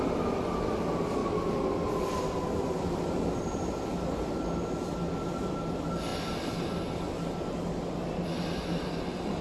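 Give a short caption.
Tokyu 8500 series electric commuter train running into an underground platform and braking to a stop, its motor whine falling steadily in pitch as it slows.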